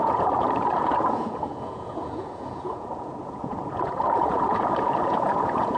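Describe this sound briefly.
Scuba regulator exhalations heard underwater.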